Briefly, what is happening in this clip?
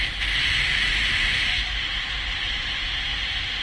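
Steady rush of wind over a camera microphone in paramotor flight, swelling louder a few times.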